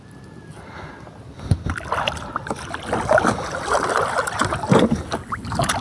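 Seawater splashing and sloshing in a run of irregular bursts, starting about one and a half seconds in and loudest near the end, as a fishing net and its jerry-can float are hauled up by hand.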